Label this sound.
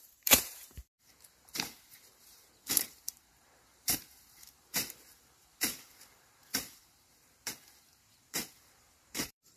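chopping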